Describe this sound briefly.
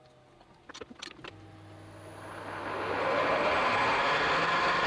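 A few sharp clicks and knocks.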